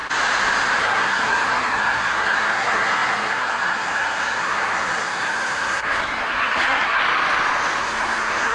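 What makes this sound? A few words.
outdoor ambience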